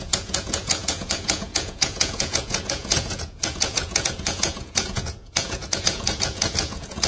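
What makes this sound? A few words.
typewriter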